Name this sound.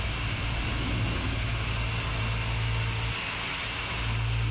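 car polisher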